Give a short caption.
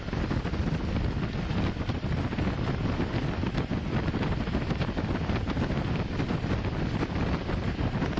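Wind buffeting the microphone at the window of a moving Intercity train, over the steady rumble of its wheels on the rails.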